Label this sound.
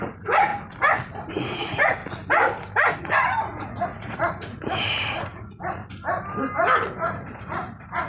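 dog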